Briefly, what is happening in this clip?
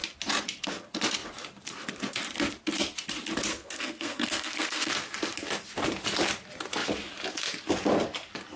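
A knife slicing and sawing through the packing tape and cardboard of a heavily taped courier parcel. Irregular scratchy cuts come with crinkling of plastic tape and tearing of cardboard.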